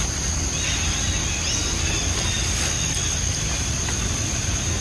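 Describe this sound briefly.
Steady high-pitched insect drone over a low rumble, with a few faint clicks.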